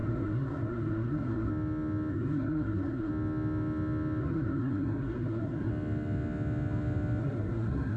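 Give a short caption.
Cabin noise of a Boeing 737-800 climbing after takeoff: its CFM56-7B turbofan engines run at climb power, a steady rumble overlaid with several held whining tones.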